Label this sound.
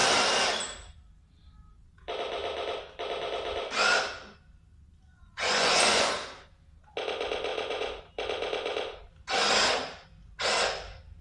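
RC model motor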